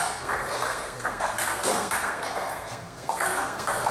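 Table tennis balls clicking off bats and the table in a series of quick sharp taps. About three seconds in, a rally picks up at the near table and the taps come louder and faster.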